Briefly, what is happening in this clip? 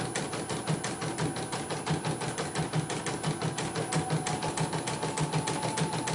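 CNY portable computerised embroidery machine, casing off, stitching a design on a test run after repair.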